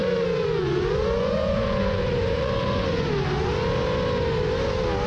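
FPV quadcopter's motors and propellers whining, the pitch swinging up and down again and again as the throttle changes, over a low rumble.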